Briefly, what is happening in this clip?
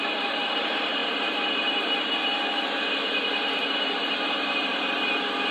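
Model train of covered coal hopper cars, hauled by a Burlington Northern diesel locomotive model, running along layout track with a steady, even rolling rumble.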